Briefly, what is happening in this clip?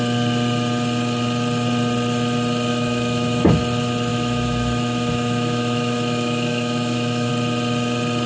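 Electric pottery wheel's motor humming steadily as the wheel spins.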